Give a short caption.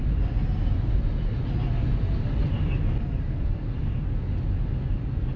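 Steady road and engine noise of a car cruising at highway speed, heard inside the cabin.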